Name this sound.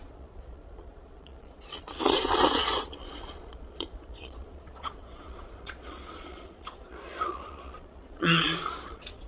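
eating noodles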